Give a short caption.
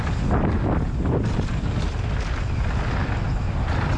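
Wind rushing over the camera microphone, with mountain-bike tyres rolling fast on dirt and gravel. It is loud and steady.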